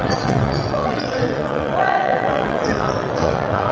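Basketball bouncing on a hardwood gym floor during play, with spectators' voices, all echoing in a large gymnasium.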